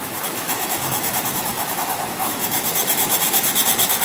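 Castle Arts Pasteltint coloured pencil scratching faintly on the paper of a colouring book in quick, even, back-and-forth shading strokes, a little louder in the second half.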